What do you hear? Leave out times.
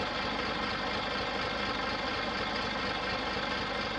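Nissan Diesel city bus with a Fuji Heavy Industries 7E body standing with its diesel engine idling steadily, with an even low pulse.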